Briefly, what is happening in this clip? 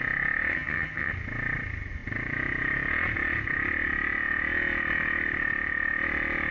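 Honda 400EX quad's single-cylinder four-stroke engine running steadily under way, heard muffled from a helmet-mounted camera.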